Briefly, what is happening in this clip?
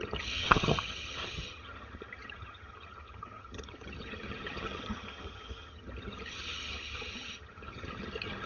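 Scuba diver breathing through a regulator underwater.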